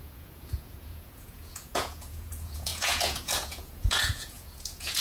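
Crinkling and rustling of a small wrapper in a child's hands as a Kinder Surprise egg toy is unpacked. It comes in irregular bursts that start about two seconds in and grow busier toward the end.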